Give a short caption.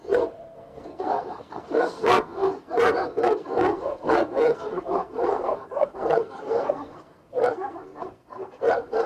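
Several large shepherd dogs barking repeatedly from their kennels, one bark on top of another, loud and continuous. The barking is stirred up by another dog roaming loose around the kennels.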